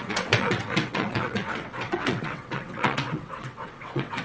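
An old dog panting after struggling out of the lake, with scattered light clicks, such as its claws on the wet wooden dock boards.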